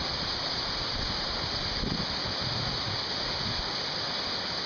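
Steady rush of a river running over rocks.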